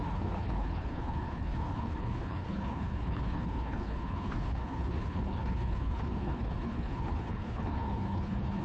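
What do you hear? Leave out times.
A steady low rumble with a faint steady hum above it, and a few light footsteps on metal stair treads.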